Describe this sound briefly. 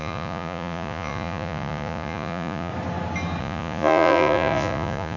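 BNSF freight train passing, its diesel locomotive's engine hum growing louder as it approaches.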